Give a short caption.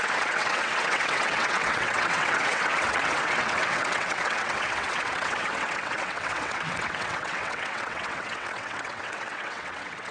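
Audience applauding.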